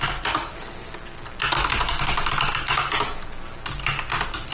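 Typing on a computer keyboard: rapid keystroke clicks that come in a quick run in the middle, with sparser taps before and after.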